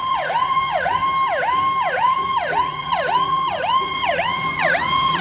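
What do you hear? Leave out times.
Fire truck siren sounding in a fast repeating pattern.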